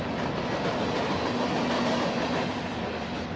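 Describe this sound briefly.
Union Pacific freight train's cars (centerbeam lumber flatcars, covered hoppers and tank cars) rolling past.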